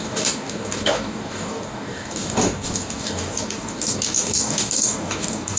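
Small plastic snack wrapper crinkling and crackling in the hands as it is torn open, in irregular bursts that grow busier toward the end.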